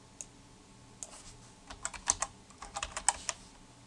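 Computer keyboard keystrokes: a run of quick clicks starts about a second in and stops shortly before the end, over a steady low hum.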